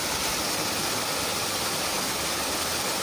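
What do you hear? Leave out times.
Small waterfall cascading down a sloping bedrock chute.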